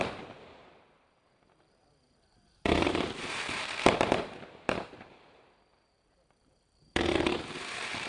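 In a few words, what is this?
firework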